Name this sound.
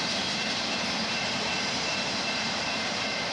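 freight train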